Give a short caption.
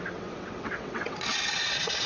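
Leaves and twigs rustling, with scattered small clicks and knocks, as a wooden bird feeder is handled and hooked onto a tree branch.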